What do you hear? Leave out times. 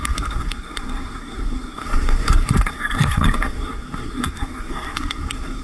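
Snowboard sliding and scraping over packed snow as the rider slows to a stop, with scattered knocks and thumps.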